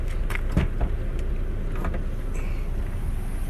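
Toyota C-HR's rear liftgate being unlatched and opened: one dull thump about half a second in and a few light clicks, over a steady low outdoor rumble.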